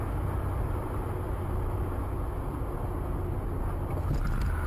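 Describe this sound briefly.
Car collision caught on a dashcam.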